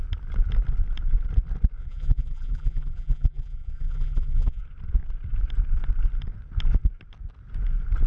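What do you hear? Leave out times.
Scott Gambler 720 downhill mountain bike ridden fast over rough dirt trail: wind buffeting the microphone under dense, irregular rattles and knocks from the bike's chain, frame and suspension.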